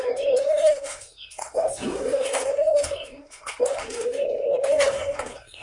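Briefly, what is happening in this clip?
Caged puter doves (collared doves) cooing.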